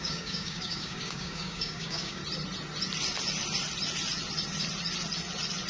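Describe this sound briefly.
Insects chirping in a rapid, even pulse, over a low steady hum, with a few sharp clicks.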